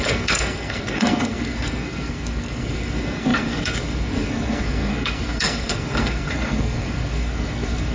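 A few sharp metallic clicks and knocks, scattered and irregular, from a socket wrench on the tilt lock of a Delta/Rockwell 6-by-48-inch belt sander and its metal table being tilted. The loudest fall about a second in and again past the middle. The sander's motor is off.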